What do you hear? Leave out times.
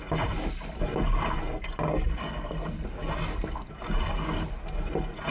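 Water slapping and splashing irregularly against the hull of a small dinghy-type sailboat under way, over a steady low rumble.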